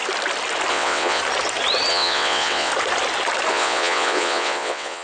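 Steady trickling, water-like rushing, flecked with small ticks. About two seconds in there is one short whistle that rises and then falls. The sound fades out near the end.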